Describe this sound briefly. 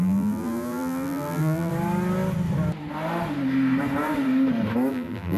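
Rally car engines revving hard and changing gear, in several clips joined by abrupt cuts.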